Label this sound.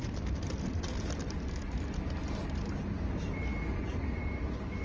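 reversing alarm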